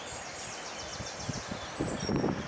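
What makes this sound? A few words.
outdoor ambience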